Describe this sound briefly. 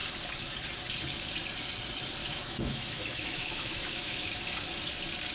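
Kitchen faucet running into a stainless-steel sink while hands are rinsed under the stream, a steady rush of water.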